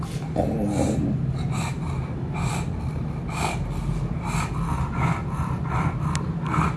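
English bulldog panting with its mouth open: a run of short, noisy breaths, roughly two a second and somewhat irregular, over a steady low hum.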